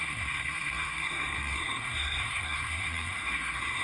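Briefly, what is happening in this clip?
A road vehicle driving along with a steady rush of engine and wind noise on a mounted action camera.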